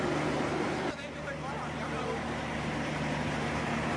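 Steady low drone of drilling-rig machinery, dipping slightly and changing about a second in, with faint voices in the background.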